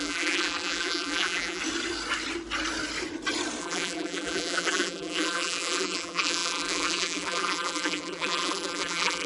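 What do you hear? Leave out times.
Milk squirting in streams from a water buffalo's teats into a steel bucket of frothy milk during hand milking, squirt after squirt.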